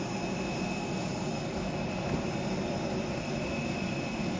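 Jet aircraft noise close by an airliner: a steady roar with thin high whines held over it, unchanging throughout.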